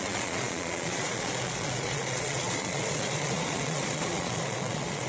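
Steady rush of wind and sea noise over the open water, with a low steady hum underneath that grows slightly stronger after a second or two.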